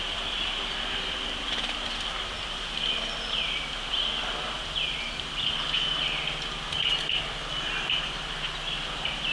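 Outdoor birdsong: many short down-slurred bird chirps repeating every half second to a second over a steady high hum, with a few sharp taps past the middle.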